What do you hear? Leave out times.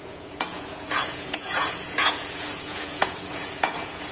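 Steel spatula stirring and scraping through frying vegetables in a metal kadhai, with irregular clinks of metal on metal over a steady sizzle.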